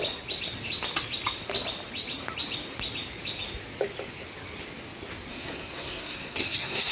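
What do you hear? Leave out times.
Sharp metal clinks and clanks of tools on a power tiller's gearbox casing.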